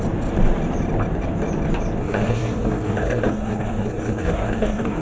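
Burning dress fabric crackling and ticking as it burns, with one louder pop about half a second in, over a steady low rumble.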